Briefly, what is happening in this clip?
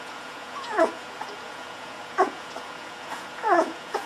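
Newborn golden retriever puppy squeaking while suckling from a feeding bottle.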